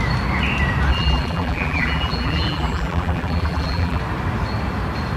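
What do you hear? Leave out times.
City street ambience: a steady low rumble of distant traffic.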